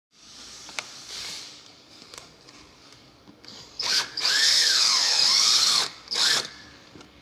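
Cordless drill-driver removing a bolt: a short burst, then a run of about a second and a half with the motor pitch sagging and recovering under load, then another short burst. A few light knocks of handling come before it.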